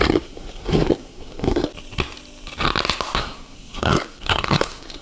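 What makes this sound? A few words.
ice eating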